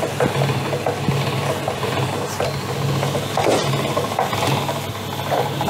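Hand-cranked pasta machine cutting a dough sheet into fettuccine, faintly clicking and ticking as the crank and cutter rollers turn, with one louder click a little under four seconds in, over a steady low hum.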